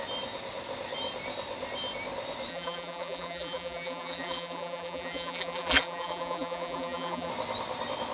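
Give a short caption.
Homemade iron-core axial flux pulse motor running: its rotor spins with a steady whir under a fast, regular high ticking from the pulsed coils.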